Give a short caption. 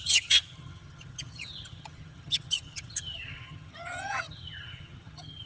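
Infant macaques giving short, high, falling squeaks.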